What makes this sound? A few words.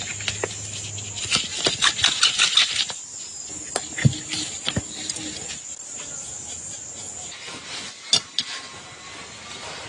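rag rubbing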